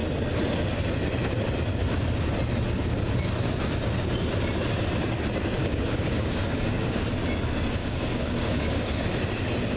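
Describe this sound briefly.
Double-stack intermodal container cars of a freight train rolling past at speed: a steady rumble and rattle of steel wheels on the rails.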